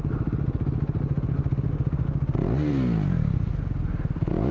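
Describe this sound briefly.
Motorcycle engine running under way, with wind and road noise.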